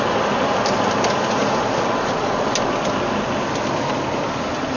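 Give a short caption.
Cabin noise of an Alfa Romeo 159's 1.9 JTDM four-cylinder turbodiesel and its tyres on the road: a steady hum that eases off slightly as the car slows, with a few faint ticks.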